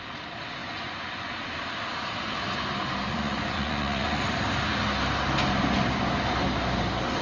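A motor vehicle passing by: engine hum and road noise growing louder over several seconds, then beginning to fade near the end.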